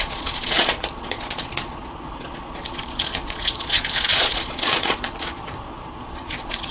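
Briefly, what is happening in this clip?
Foil trading-card pack wrappers, 2021 Topps Chrome Formula 1 packs, being torn open and crinkled by hand, one pack after another.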